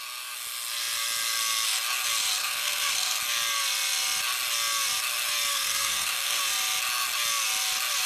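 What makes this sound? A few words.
scroll saw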